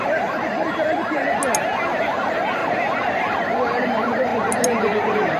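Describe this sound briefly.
Several vehicle sirens sound at once, their rising and falling pitches overlapping out of step, over the steady noise of a large crowd.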